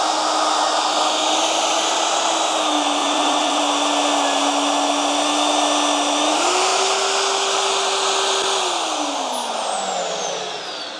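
Vevor magnetic drill's motor running as it drills into a steel tube. It holds a steady whine, sagging in pitch under the cut, then picks up speed about six and a half seconds in as the load comes off. A couple of seconds later it is switched off and winds down, the whine sinking in pitch and fading.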